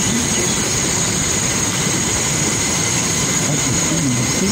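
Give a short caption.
Steady high-pitched drone of insects such as crickets or cicadas from riverside forest, over a faint outdoor background.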